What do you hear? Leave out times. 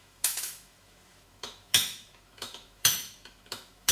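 Hammer tapping a pin punch to drive the roll pins out of a distributor shaft.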